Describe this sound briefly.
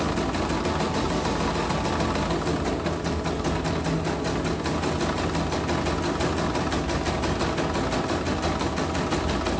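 CNY portable computerized embroidery machine, its covers off, running a test embroidery: the needle stitching at a steady rapid rate, a fast even clatter.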